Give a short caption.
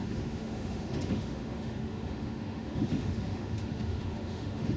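Diesel express train running at speed, heard from inside the driver's cab: a steady low rumble of engine and wheels on rail, with occasional short clicks and knocks at irregular intervals.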